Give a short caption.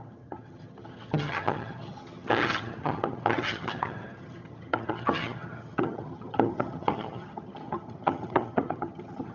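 Wooden paddle sticks scraping and knocking against the sides and bottoms of plastic five-gallon pails as epoxy resin and hardener are stirred by hand.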